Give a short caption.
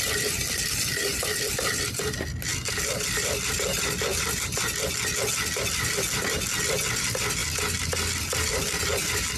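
Coffee beans being stirred with a wooden spatula in a round-bottomed cast iron pot during home roasting: a continuous dense patter of small clicks and scrapes as the beans tumble.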